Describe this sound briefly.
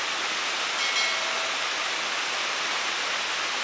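Log Hollow Falls, a small waterfall, rushing steadily at close range.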